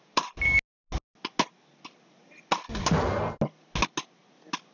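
Wooden beach rackets (matkot) striking a small rubber ball in a fast rally: a string of sharp cracks at irregular intervals, roughly one every half second to a second, with a louder, longer noisy burst about three seconds in.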